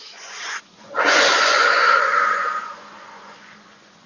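A person taking a deep breath in, then blowing it out hard through the mouth in one long exhale of about two seconds that fades away, as a relaxation breathing exercise ends.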